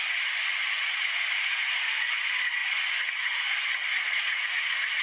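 Steady rushing noise of fast-flowing floodwater, a constant hiss-like roar without separate events.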